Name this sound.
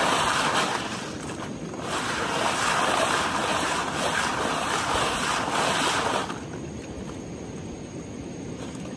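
water splashing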